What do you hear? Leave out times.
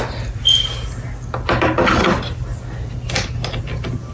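Wooden easel rails and green plastic knobs being handled and fitted together during hand assembly.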